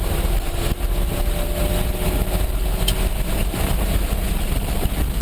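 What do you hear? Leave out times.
Mazda RX-7's turbocharged rotary engine heard from inside the cabin under hard track driving.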